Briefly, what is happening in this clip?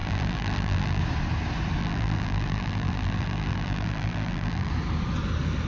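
Combine harvester running steadily while it cuts paddy; its engine gives a loud, even low drone.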